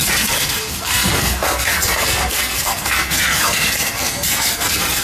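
Rapid, irregular clattering and scraping of a dog's and a cat's claws on a polished marble floor as they scuffle and chase.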